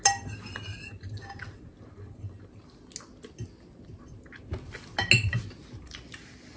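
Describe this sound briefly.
Metal fork clinking and scraping on a ceramic plate while someone chews with her mouth closed.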